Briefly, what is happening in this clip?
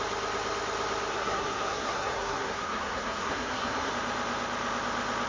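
Volvo Penta KAD42A six-cylinder marine diesel running steadily at idle, heard close up in the open engine compartment.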